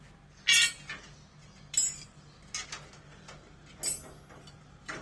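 Light metallic clinks and knocks from the swing tent's steel frame tubes being handled, about six in all, some ringing briefly; the loudest comes a little under a second in.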